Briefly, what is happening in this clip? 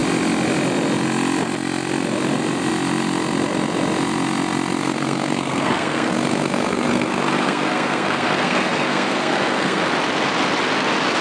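Pit bike engines (125 cc and 140 cc) running at speed on the road, heavily mixed with wind noise on the microphone.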